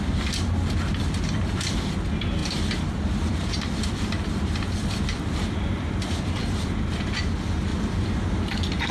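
Scattered small plastic clicks and taps from a laser printer's fuser assembly being handled and taken apart, over a steady low hum.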